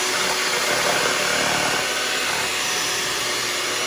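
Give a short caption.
Electric hand mixer running steadily, its beaters whipping instant coffee, sugar and hot water in a bowl for whipped coffee; the mixture is still thin and not yet whipped thick.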